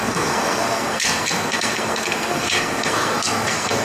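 Handling of a plastic spring scale and its metal hook on a wooden half-meter-stick lever: about seven light, irregular clicks and ticks, the loudest a little over a second in.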